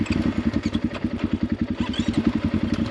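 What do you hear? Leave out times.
Single-cylinder 690 cc dual-sport motorcycle engine pulling away and riding.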